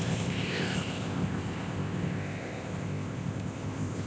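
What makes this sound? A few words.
road traffic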